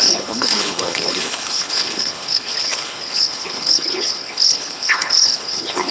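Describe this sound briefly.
Insects chirping in a high, steady, evenly pulsing chorus.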